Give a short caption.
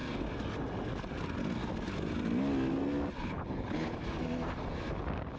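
Off-road racing motorcycle engine revving up and down over and over as the rider opens and closes the throttle through the course, over a steady rushing noise.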